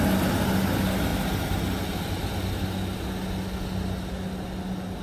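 Rushing rumble of a passing train fading away, under the steady low drone of an approaching diesel multiple unit's engine.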